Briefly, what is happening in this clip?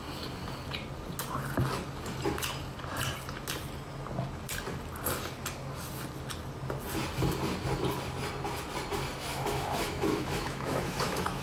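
Close-up biting and chewing of soft walnut-topped cake dipped in milk: scattered small clicks and wet mouth sounds, with a few louder bites, over a steady low hum.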